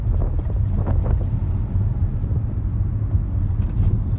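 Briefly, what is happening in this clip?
Road noise inside a moving car: a steady low rumble of engine and tyres.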